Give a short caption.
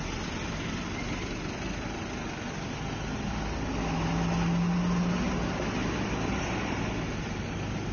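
Highway traffic of cars and trucks passing close by, a steady rush of engines and tyres.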